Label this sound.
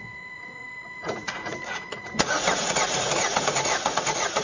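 engine cranking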